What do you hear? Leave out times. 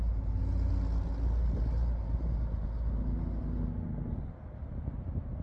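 Heavy truck's diesel engine running loud and steady.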